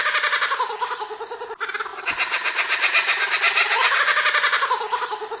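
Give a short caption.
Laughing kookaburra calling its laugh: a long run of rapid, cackling notes that swells up and down in pitch.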